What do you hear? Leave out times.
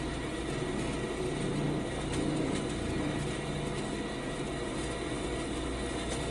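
Metal-cutting band saw running through metal stock.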